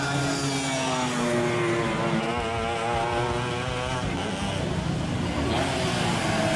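Two-stroke 125cc underbone racing motorcycles running at high revs as several come past one after another, the engine pitch sliding down, then rising and wavering about midway, with another bike's note coming in near the end.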